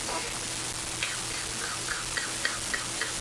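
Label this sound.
clicks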